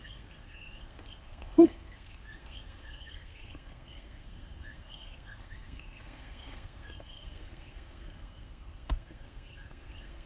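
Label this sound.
birds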